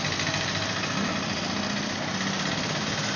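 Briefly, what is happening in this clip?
Steady street traffic noise with a vehicle engine running.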